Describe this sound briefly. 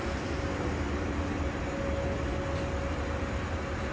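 Steady mechanical drone with a constant hum running through it, over a fluttering low rumble of wind on the microphone.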